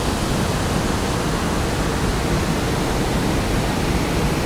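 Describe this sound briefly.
Steady rushing of water cascading through a forced-draught cooling tower's fill.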